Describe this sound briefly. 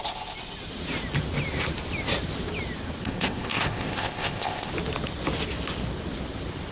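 Sandpaper rubbing back and forth over a rusty steel scissor blade, hand-sanding off the rust.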